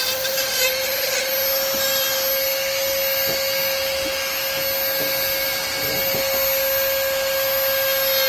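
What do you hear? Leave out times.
Dremel rotary tool on a flex shaft, its burr grinding into wood: a steady high whine over a rasping grind.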